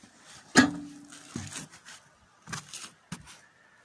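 Scattered knocks and scrapes of a person climbing up onto a trailer carrying an excavator. The loudest is a sharp metallic knock about a second in that rings briefly.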